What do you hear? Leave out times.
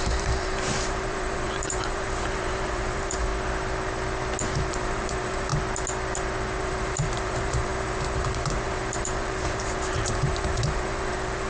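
Typing on a computer keyboard: scattered, irregular keystrokes over a steady hum.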